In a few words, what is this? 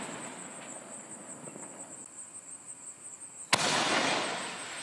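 firework shells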